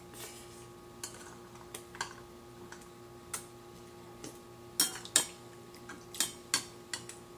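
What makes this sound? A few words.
utensils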